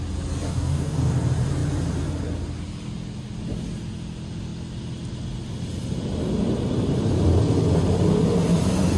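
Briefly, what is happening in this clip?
High-pressure rinse jets of a PDQ Laserwash 4000 touchless car wash gantry spraying water against a car's windscreen and body, heard from inside the cabin.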